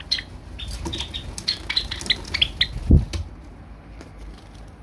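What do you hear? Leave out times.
Pet Java sparrows calling in quick runs of short, high chips, with spells of wing flapping as birds fly between perches.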